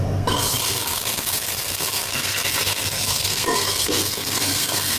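Food frying and sizzling in a pan, stirred with a spatula that knocks and scrapes against it. The sizzle starts abruptly about half a second in and then holds steady.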